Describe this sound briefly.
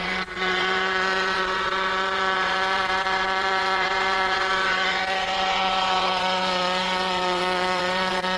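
Engine of a radio-controlled Mick Reeves Spitfire model running steadily at high revs on the ground.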